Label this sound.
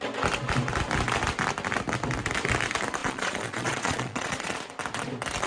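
crackling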